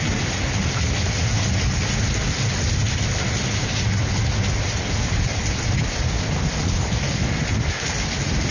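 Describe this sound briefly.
Heavy rain pouring steadily in a thunderstorm.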